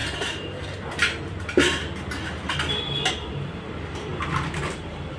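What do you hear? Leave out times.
Metal ladle scraping and clinking against a large metal cooking pot as a thick cooked mix is tipped out into a steel pot below: a string of sharp clinks and knocks over a low steady hum.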